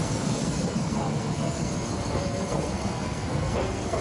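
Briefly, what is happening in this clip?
Iyotetsu electric train pulling out of the station and moving away: a steady low rumble with a scattering of short wheel clacks and squeals over the rail joints and points.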